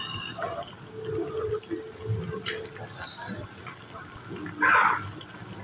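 Pot of instant noodle soup simmering faintly on an induction cooker, a low watery bubbling. About four and a half seconds in there is one short, louder burst of hissing noise.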